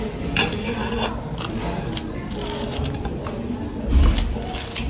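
Tableware clicking and clinking over a steady low background murmur, with a dull thump about four seconds in.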